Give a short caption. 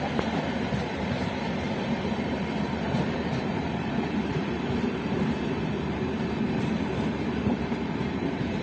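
Express passenger train running, heard from on board: a steady rumble of wheels on rails.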